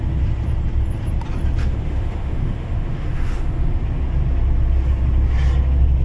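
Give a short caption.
Heavy truck driving at a steady cruise, heard from inside the cab: a steady low engine rumble with road and tyre noise.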